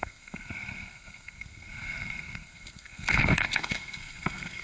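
Pike released into the lake: one short loud splash as it hits the water and thrashes away, about three seconds in, with a sharp knock soon after. Before it, faint water and handling sounds.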